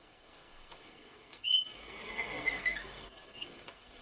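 Louvered wooden bifold closet door being opened, its hinges or track rollers giving a sharp high squeak about halfway through, then a thin whine and scraping. A second louder squeak comes near the end.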